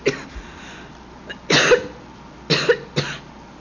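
A person coughing: one loud cough a little under two seconds in, then two more coughs close together about a second later.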